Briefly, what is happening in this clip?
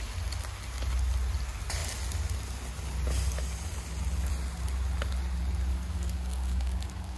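Whole trout sizzling on a stainless grill grate over charcoal: a steady hiss with scattered crackles and pops, over a low rumble.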